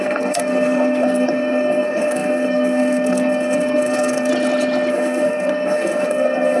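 Charcoal pencil scratching lightly on paper during shading, with a sharp tap about half a second in, over a steady faint hum.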